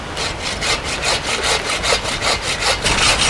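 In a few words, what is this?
hand saw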